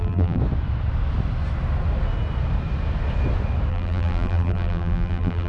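Steady low rumble of a large car ferry's engines and machinery, heard from the open deck, with wind on the microphone.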